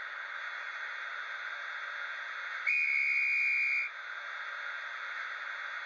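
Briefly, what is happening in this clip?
Sound decoder of an N gauge ÖBB Taurus electric locomotive model playing through its tiny speaker, thin with no bass.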